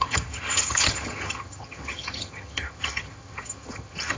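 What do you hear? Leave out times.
Someone chewing and crunching candy in the mouth close to the microphone, with irregular crunches.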